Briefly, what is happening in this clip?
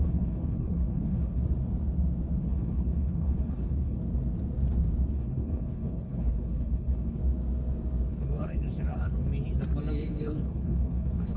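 Steady low rumble of a car cruising on a highway, heard from inside the cabin.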